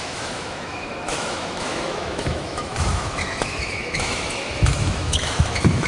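Badminton rally: rackets cracking against the shuttlecock, a hit every second or so and quicker in the second half, with players' feet thudding on the court floor.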